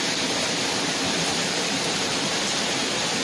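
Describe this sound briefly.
Steady rushing of a shallow forest stream, with scattered short clicks and rustles of bare feet and handling on rocks and dry leaves.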